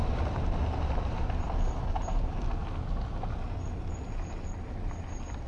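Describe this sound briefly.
A vehicle's steady low road rumble and running noise while it drives, slowly fading.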